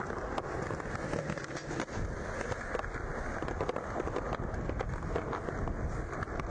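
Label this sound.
skateboard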